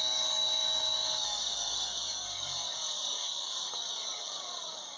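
The 24-volt brushed DC motor from a Razor E300 electric scooter, running unloaded at top speed, about 3,500 RPM, with a pretty quiet whine. From about one and a half seconds in it slows as the speed control is turned down, and its whine falls in pitch and fades.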